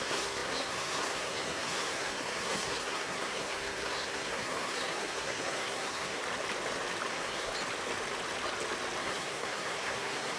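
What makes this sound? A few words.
stream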